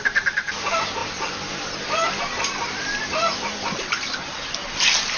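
Chickens clucking in short calls, with a louder burst of sound near the end.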